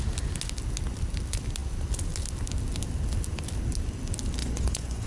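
Wood cooking fire crackling, with sharp irregular pops over a low steady rumble; a high hiss comes in just before the end.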